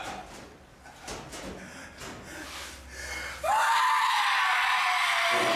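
A few scattered knocks, then just past halfway a loud, long scream held on one high pitch.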